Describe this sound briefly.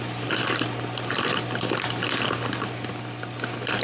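Potato chips being crunched and chewed, crisp cracks coming in short runs with quiet pauses between, along with the crinkle of the foil chip bag as a hand reaches in.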